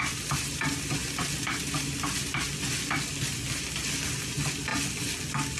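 Wooden spatula scraping and knocking against a stainless steel wok, stirring a pounded herb paste frying in sizzling oil, with sharp strokes about two or three times a second.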